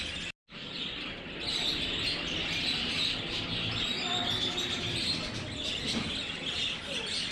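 A flock of caged budgerigars chattering, a dense steady mass of chirps and warbles, broken by a brief moment of silence just under half a second in.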